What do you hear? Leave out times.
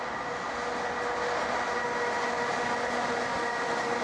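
Freight train of open wagons, hauled by a ZSSKC class 131 twin-section electric locomotive, rolling through at speed.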